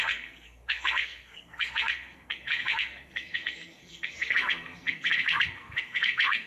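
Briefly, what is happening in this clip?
Common quail calling.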